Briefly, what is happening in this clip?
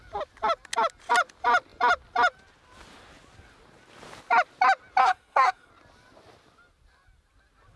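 Canada goose honks in two quick, evenly spaced runs.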